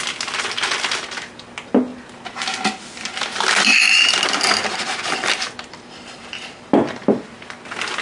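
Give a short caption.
Hands handling a DULTON glass storage canister with a stainless steel push-button lid: scattered sharp clicks and knocks of metal lid and glass.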